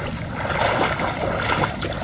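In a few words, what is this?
water splashing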